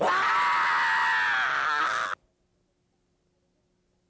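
A man's long, high-pitched scream, held for about two seconds and cut off suddenly, leaving only a faint steady hum.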